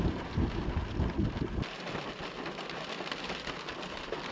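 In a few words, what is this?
thunderstorm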